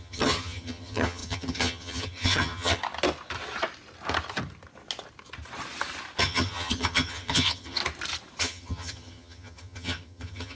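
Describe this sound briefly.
Loaded brass cartridges clinking and rattling against each other and against metal and plastic loading trays as they are handled and packed: an irregular clatter of sharp metallic clicks.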